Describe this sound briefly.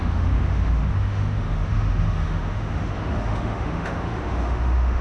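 Street traffic: a steady low rumble of cars and other vehicles on the road, with a couple of faint clicks.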